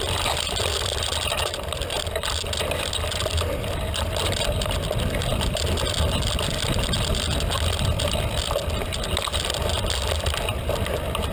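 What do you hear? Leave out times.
Felt carbon 29er mountain bike being ridden hard on a dirt trail: continuous tyre and trail noise with a low rumble, and frequent small knocks and rattles from the bike over rough ground.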